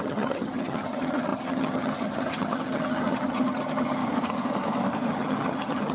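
Rubber car tyre dragged on a fire hose, scraping and grinding over wet gravel and asphalt in a continuous gritty rumble that starts abruptly.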